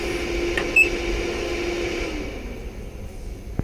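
Bench DC power supply giving one short, high beep about a second in as its controls are worked, over a faint steady hum that fades out a little after two seconds; a small click near the end.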